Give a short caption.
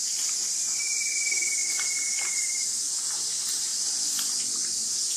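Steady high-pitched chorus of insects in the background.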